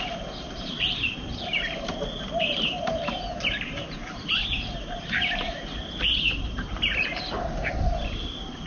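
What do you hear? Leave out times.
Several birds calling and chirping at a feeding table: many short, high chirps, over lower repeated coos.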